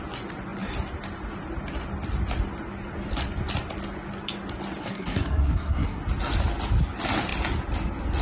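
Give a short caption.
Plastic courier mailer being torn open and handled, with irregular crinkling and rustling of the plastic and scattered crackles.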